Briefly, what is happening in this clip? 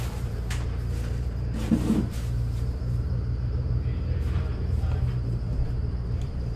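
Scattered light clicks and knocks from a hard briefcase-style trading-card box being handled and turned over on a table, over a steady low hum.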